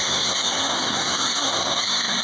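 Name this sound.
welding machine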